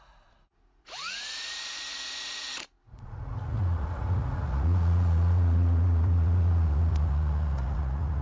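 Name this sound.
pickup truck engine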